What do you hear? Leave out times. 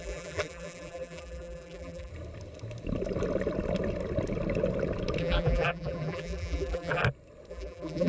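Underwater breathing through a scuba regulator.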